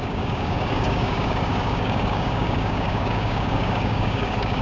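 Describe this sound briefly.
Volkswagen Beetle's air-cooled flat-four engine running while the car drives, heard from inside the cabin.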